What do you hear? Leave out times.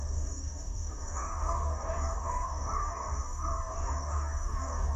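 Steady high-pitched drone of insects.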